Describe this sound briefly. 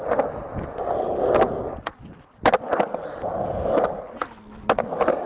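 Skateboard wheels rolling on concrete, heard close up, broken again and again by sharp clacks of the tail popping and the board landing over a series of tries.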